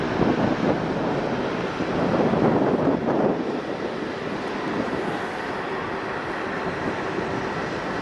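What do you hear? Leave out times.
Wind buffeting the microphone on the deck of a ship under way, over a steady low hum and the wash of the sea.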